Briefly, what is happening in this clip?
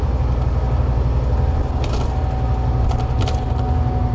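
Scania K360IB bus with its DC13 13-litre straight-six diesel running under way: a steady low engine drone, with thin whining tones above it that drift slowly in pitch.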